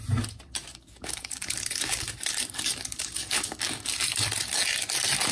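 Foil wrapper of a 2021-22 Donruss Soccer trading-card pack crinkling and tearing as it is pulled open by hand, a few light clicks at first, then a dense crackle from about a second in, loudest near the end.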